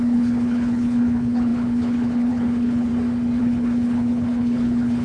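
Steady machine hum: one constant low droning tone over a faint, even rushing noise, holding unchanged throughout.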